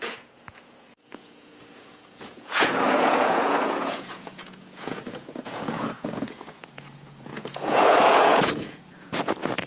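A sliding patio door rumbling along its track as it opens, then sliding shut again and stopping with a sharp knock, followed by a few light steps on snow.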